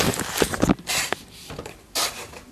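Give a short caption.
Cardboard packaging being handled: scattered knocks, taps and scrapes of a cardboard box, its inserts and a small inner carton.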